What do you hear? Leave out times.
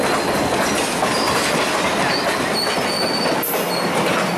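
Diesel-hauled passenger train passing close by, with the locomotive's engine giving way to the steady rumble of the cars, wheels clicking over rail joints and squealing in short high bursts.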